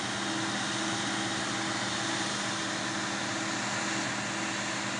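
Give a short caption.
Claas Lexion combine harvester running steadily while its unloading auger pours threshed oats into a trailer.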